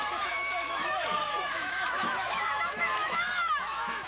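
Many high-pitched voices shouting and calling over one another without a break: spectators and young players yelling during live youth football play.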